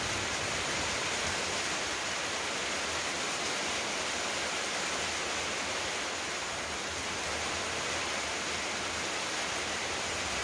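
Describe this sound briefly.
Steady, even rushing noise with no pauses or changes, like running water or hiss.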